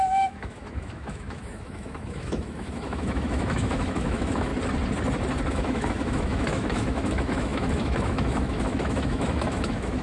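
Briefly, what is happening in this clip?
Narrow-gauge quarry Hunslet steam locomotive running along the line, heard from its footplate: a steady rumble of wheels and motion with clicks over the rail joints.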